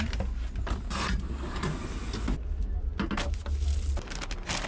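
A camper van cabinet's push-button latch clicks open, followed by a handful of sharp knocks and rustles as a woven straw mat is unfolded on a wooden tabletop. Underneath is a low, steady rumble that stops about four seconds in.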